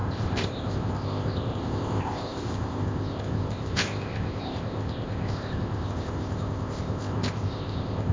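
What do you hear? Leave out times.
Steady outdoor background noise with faint bird calls and a few short, sharp clicks.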